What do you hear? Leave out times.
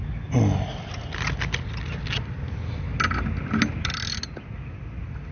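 Socket ratchet clicking in several short bursts as a nozzle is tightened into the spray bar of a pressure-washing surface cleaner.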